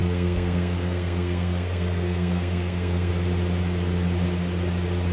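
Steady mechanical hum, a low drone with a faint hiss over it, unchanging throughout.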